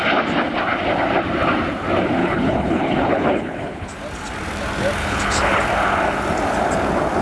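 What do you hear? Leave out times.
Jet noise from a MiG-29 fighter's twin engines during a flying display.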